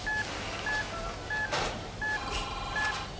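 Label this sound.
heart monitor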